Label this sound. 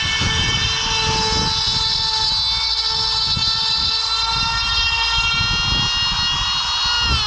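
power tool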